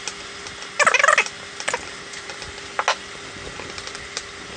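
Metal parts of an EQ5 equatorial mount being handled and fitted together: a short scraping rattle about a second in, a sharp click about three seconds in, and a few lighter clicks.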